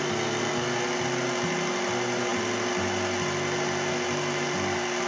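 Food processor motor switched on and running steadily, a constant whirring hum, blending dry flour with salt and ground spices.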